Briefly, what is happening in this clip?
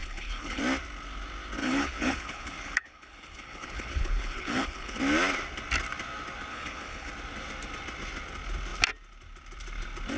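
Dirt bike engine revving up and down over and over as the throttle is worked, with clatter and rattling from the bike over rough ground.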